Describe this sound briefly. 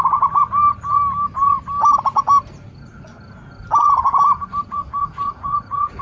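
Zebra dove (local perkutut) cooing.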